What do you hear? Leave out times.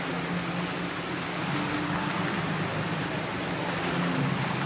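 Indoor fountain's water jet falling and splashing into its pool: a steady rush of water.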